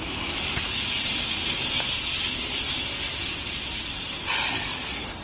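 Touchless car wash air dryers running at full blast, a steady rushing roar with a constant high whine, blowing water off the car. A brief louder surge of air comes about four and a half seconds in.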